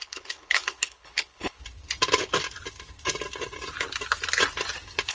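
Butter packaging crinkling and clicking as it is opened and handled, a run of irregular small crackles and clicks.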